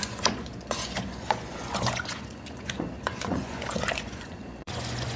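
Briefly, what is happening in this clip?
Chicken and tomato masala cooking in a large aluminium pot: a steady wet sizzle and bubble, with a spoon knocking and scraping against the pot several times.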